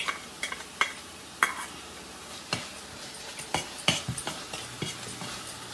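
Steel spoon and ladle clinking and scraping against an aluminium pan as ginger-garlic paste is knocked off the spoon and stirred into sautéing onions: irregular sharp clicks about once or twice a second over a faint sizzle.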